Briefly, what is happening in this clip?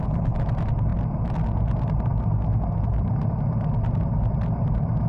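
Suzuki GSX-R1000 inline-four engine heard from an onboard mount, running at steady high revs.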